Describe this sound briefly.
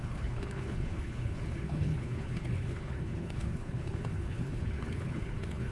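Steady low rumbling hum of background noise with a faint steady tone in it, and a few faint clicks scattered through, such as from a computer mouse.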